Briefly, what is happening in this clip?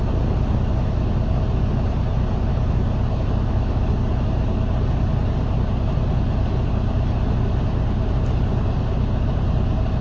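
Heavy-truck diesel engine idling steadily at low rpm, heard inside the cab. Its rpm does not rise for the requested parked regeneration, which is not starting.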